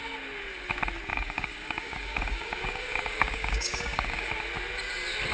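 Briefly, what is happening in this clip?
Go-kart heard from on board: its motor's whine rising and falling in pitch with speed through the corners, over a steady low rumble and a rattle of frequent small knocks from the chassis on the track.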